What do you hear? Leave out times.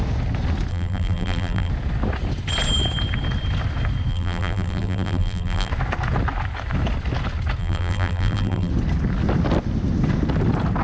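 Mountain bike descending a rocky, gravelly trail: steady wind rush on the microphone, with tyres crunching over loose rock and the bike rattling over bumps.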